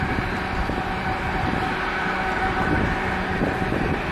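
Boeing 737-800's CFM56-7B jet engines at climb thrust just after takeoff: a steady rumble with a faint hum running through it.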